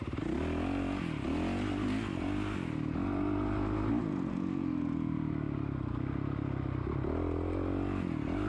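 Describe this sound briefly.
Dirt bike engine being ridden hard off-road, revving up and falling back again and again as the throttle opens and closes.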